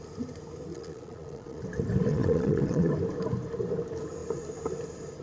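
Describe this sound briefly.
A scuba diver breathing through a regulator underwater.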